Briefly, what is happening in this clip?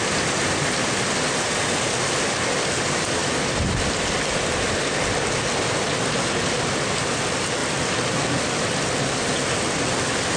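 Heavy downpour: dense, steady rain hiss.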